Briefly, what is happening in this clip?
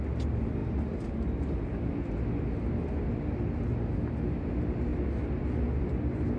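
Steady low rumbling background noise with no clear pitch, with a few faint clicks over it.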